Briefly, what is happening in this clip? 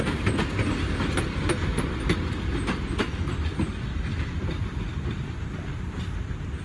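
Steel wheels of passenger coaches clicking over the rail joints as the train rolls past, over a steady rumble.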